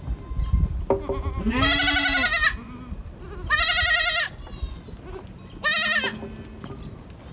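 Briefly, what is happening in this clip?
Goats and sheep bleating, one call after another with short gaps between them.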